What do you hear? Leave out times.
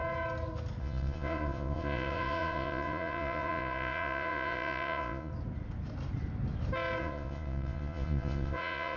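Diesel locomotive air horns sounding a run of long and short blasts, several notes together in a chord, with short breaks between blasts.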